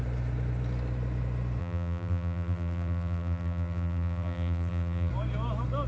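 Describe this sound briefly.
Mercedes-Benz 608 truck's diesel engine running steadily at highway cruise, heard inside the cab.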